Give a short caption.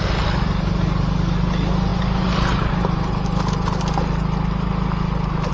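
Motorcycle engine running at a steady pace while riding, heard as an even low rumble.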